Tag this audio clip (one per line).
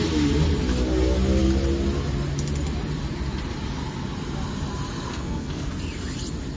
doors-opening
stop-announcements
doors-closing
passengers
Tram
field-recording
Turkish-announcements